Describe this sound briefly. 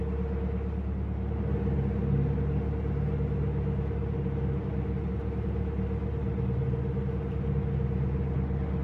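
Narrowboat's inboard diesel engine running steadily as the boat moves slowly along the canal, a low even hum with a faint higher drone.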